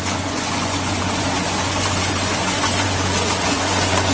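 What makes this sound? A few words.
combine harvester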